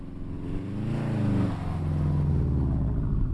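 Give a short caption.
2005 Subaru WRX STI's turbocharged 2.5-litre flat-four engine revving under load, its pitch rising and falling a couple of times.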